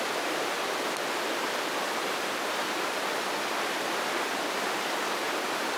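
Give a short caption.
Water rushing steadily over rocks in a small forest stream, pouring through cascades and a small waterfall.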